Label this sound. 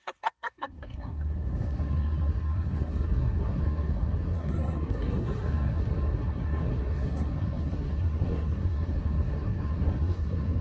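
car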